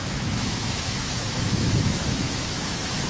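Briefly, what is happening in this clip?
Heavy rain falling in a steady hiss, with thunder rumbling in several low swells that rise and fade.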